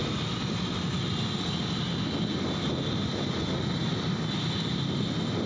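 Steady wind and road noise from a moving car in traffic, with air rushing over the microphone.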